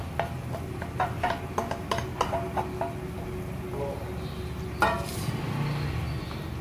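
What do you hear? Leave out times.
A wooden fork scraping and tapping a mashed squash and egg mixture out of a bowl into a frying pan.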